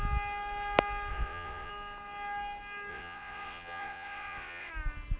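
Depron foam RC Su-37 model flying overhead, its electric motor and propeller giving a steady high whine that drops in pitch about four and a half seconds in as the throttle comes back. Wind buffets the microphone at the start and near the end, and there is a single sharp click about a second in.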